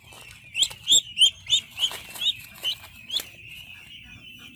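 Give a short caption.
Ducklings peeping.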